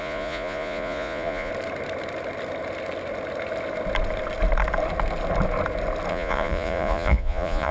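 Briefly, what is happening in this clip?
Underwater audio from a speargun-mounted camera.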